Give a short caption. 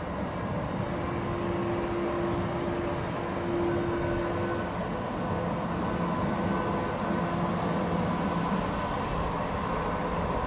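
Stadtbahn light-rail train rolling across a level crossing: a steady rumble of wheels on rails.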